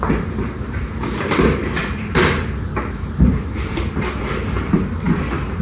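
Scissors and hands working at the taped top of a large cardboard box: faint scraping and rustling, with about five sharp knocks and taps.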